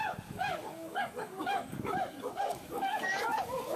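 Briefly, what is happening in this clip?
Chimpanzees calling.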